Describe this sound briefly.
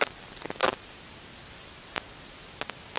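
Short, abrupt bursts of noise on the cockpit headset intercom, each cut off sharply, with near silence between them and no engine noise heard. About ten bursts.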